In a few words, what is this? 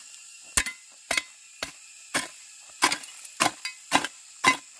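chopping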